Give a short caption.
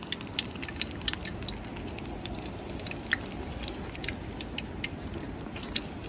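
Hush puppies frying in a pan of hot grease.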